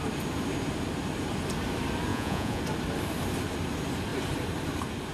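Steady low rumble inside the cabin of an Embraer 190 moving on the ground, its two GE CF34-10E6 turbofan engines running at idle.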